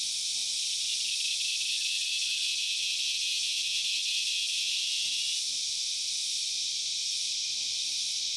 Minyon Falls, Australia: Cicadas in Summer
The sound of cicadas in Australian rainforests during summer can be intoxicatingly loud. Their slow communal pulse is quite hypnotic. On the day of this recording their call lasted for hours.